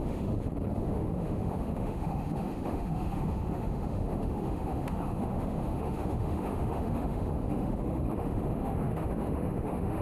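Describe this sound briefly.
Steady wind noise on the microphone at the open window of a moving railway carriage, over the noise of the train running along the track.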